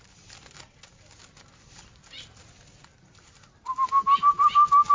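Zebra dove calling: a quick run of about a dozen short notes on one clear pitch, rising slightly and lasting about two seconds, starting about three and a half seconds in.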